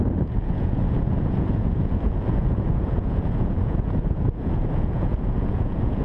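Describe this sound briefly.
Wind rushing over a helmet camera's microphone during a parachute descent: a loud, steady rumble with hiss that swells and eases slightly.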